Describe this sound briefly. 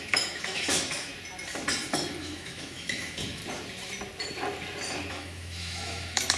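China teacups, saucers and teaspoons clinking on tables: scattered light clinks throughout.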